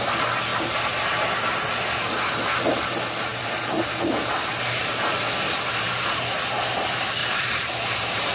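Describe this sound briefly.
Hot-water pressure washer spraying a steady high-pressure jet onto a tractor pony motor: a continuous hiss of spray with a steady low hum underneath.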